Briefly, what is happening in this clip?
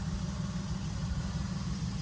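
Outdoor ambience: a steady, fluttering low rumble with a faint hiss above it.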